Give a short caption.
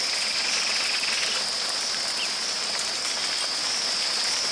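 Steady rain falling on the river and surrounding rainforest, with many fine drop ticks. A continuous high-pitched animal chorus runs underneath, and a few faint short calls come through.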